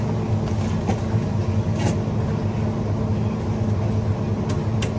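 A steady low machine hum, with a few light clicks and taps of tools being handled.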